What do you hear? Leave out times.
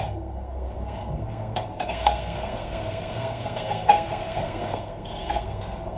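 Sheet-metal casing of a PC power supply being handled and turned on a workbench, with a screwdriver against it.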